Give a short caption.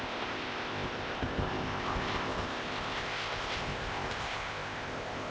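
Whitewater rapids rushing: a steady, loud noise of churning water.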